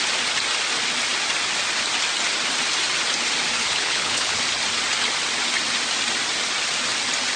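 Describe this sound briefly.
Steady rain: a faint, even hiss with scattered light drop ticks.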